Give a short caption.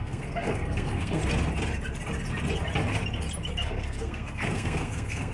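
Resort shuttle train, a road-going tourist train, rolling along heard from on board: a steady low engine rumble with the open carriages rattling and clicking throughout.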